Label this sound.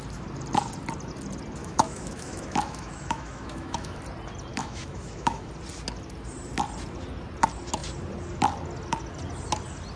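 clicks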